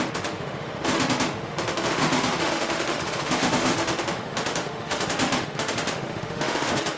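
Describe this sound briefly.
Several machine guns firing at once along a firing line: overlapping bursts of automatic fire.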